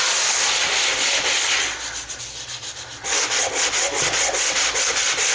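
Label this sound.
sanding block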